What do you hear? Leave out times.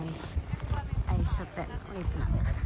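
Footsteps crunching on packed snow at a walking pace, with faint voices of people nearby.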